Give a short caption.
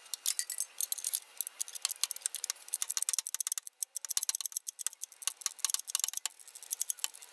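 A 16 mm ratcheting wrench clicking in quick runs of strokes as a top engine-mount bolt is loosened, with brief pauses between runs.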